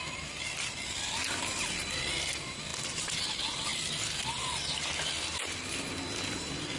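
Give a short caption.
Small 1/24-scale RC crawler driving, its motor running unevenly with a few sharp clicks.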